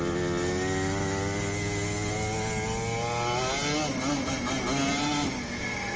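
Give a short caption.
Motorcycle engine heard from the bike being ridden along a dirt trail.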